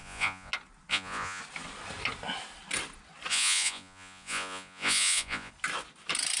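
Ratchet of a torque wrench, set to 110 N·m, clicking as bolts in the bottom end of a Vladimirets T-25 engine are tightened. A few single clicks come first, then three short runs of rapid ratchet clicks in the second half.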